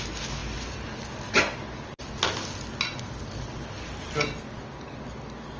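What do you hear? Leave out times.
An American Bully dog eating pasta, making wet chewing and lip-smacking sounds. A few sharp clicks and knocks come through.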